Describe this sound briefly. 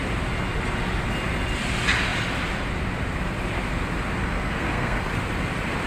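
Steady rumble of warehouse machinery, with an inclined belt conveyor running and carrying cement bags.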